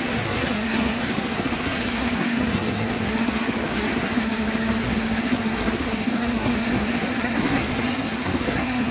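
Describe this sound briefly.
Steady mechanical din of a stone-crushing plant at work, with crushers, vibrating screens and conveyors running under a constant hum.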